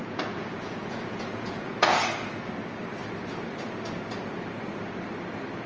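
A chef's knife rough-chopping peeled, seeded tomato on a plastic chopping board: a run of light taps of the blade on the board, with one louder knock about one and a half seconds in.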